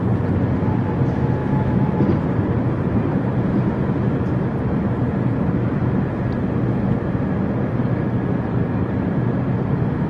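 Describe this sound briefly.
Steady low rumble of outdoor background noise with a faint hum running through it; the cat's grooming is not audible above it.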